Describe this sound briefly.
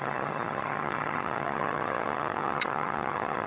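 Helicopter circling overhead, a steady drone.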